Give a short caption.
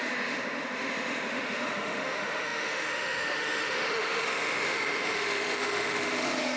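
Motor and propeller of a radio-controlled Airco DH.2 biplane model in flight.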